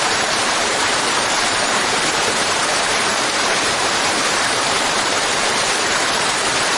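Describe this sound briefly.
Wide, low waterfall rushing over a rock ledge into a river: a steady, even rush of water, bright and hissy with little deep rumble.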